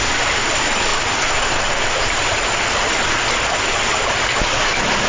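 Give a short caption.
Water of a small rocky creek rushing and splashing between boulders, a steady dense rush that swells and falls.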